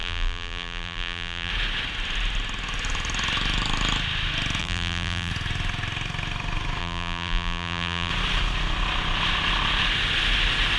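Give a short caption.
A motorcycle on the move: wind rushing over the microphone with the engine running underneath, loud and steady.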